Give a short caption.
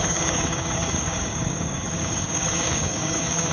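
Small drone's electric motors and propellers running steadily in flight, picked up by a camera on the drone itself: an even buzz under a strong high whine.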